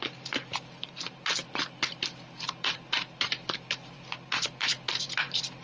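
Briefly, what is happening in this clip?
Tarot cards being shuffled by hand off-camera.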